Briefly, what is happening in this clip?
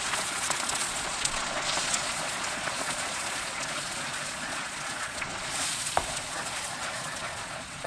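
Black bean sauce sizzling and bubbling in a nonstick frying pan as it simmers down, stirred with a wooden spatula.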